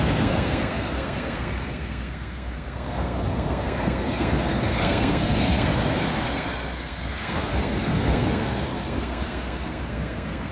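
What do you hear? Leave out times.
Small bay waves breaking and washing in, with wind rumbling on the microphone.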